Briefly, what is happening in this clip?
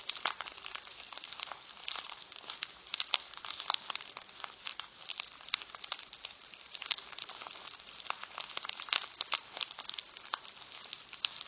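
A brush in its packaging being handled and squeezed close up, the packaging crinkling in a dense, unbroken run of small crackles.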